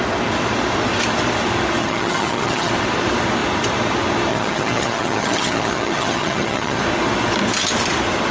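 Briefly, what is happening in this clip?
Steady background hum, with a few light clicks of fingers against a clear container while a cheese and ground-meat filling is mixed by hand.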